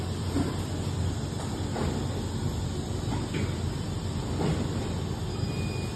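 Automatic blood bag making machine running behind glass doors: a steady mechanical hum and air hiss with soft knocks every second or so, and a faint high whine near the end.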